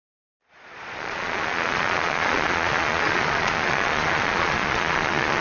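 Audience applauding, fading in from silence about half a second in and then holding steady.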